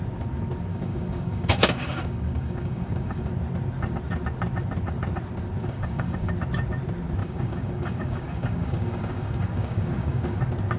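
A whisk ticks repeatedly against the side of a glass mixing bowl as batter is whisked, from about three seconds in. Earlier, about one and a half seconds in, there is a single sharp knock. A steady low hum runs underneath throughout.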